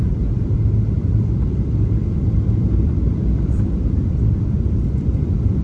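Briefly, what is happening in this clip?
Steady low rumble inside the cabin of a Boeing 737-700 on final approach: its CFM56-7B jet engines and the airflow over the airframe.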